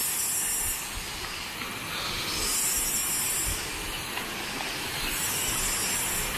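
High-pitched forest insect chorus, swelling and fading several times over a steady hiss.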